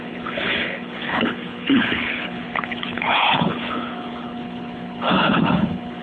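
A person's short, noisy breaths and sniffs close to a phone's microphone, four or five of them, the longest and loudest about five seconds in. A single sharp click partway through.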